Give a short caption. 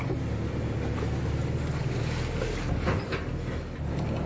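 Kato crawler excavator's diesel engine running steadily while digging, with a few short knocks from the machine at work.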